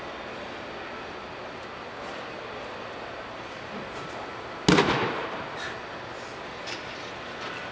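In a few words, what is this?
baseball pitch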